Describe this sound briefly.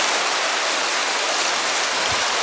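River water rushing over shallow gravel riffles.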